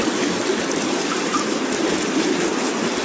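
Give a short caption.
Steady water ambience: an even, unbroken hiss of rain-like or running-water noise that does not change.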